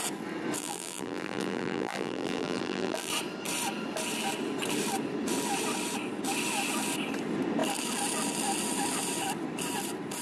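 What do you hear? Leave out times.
Electric arc welding on square steel tubing: a crackling, sizzling arc.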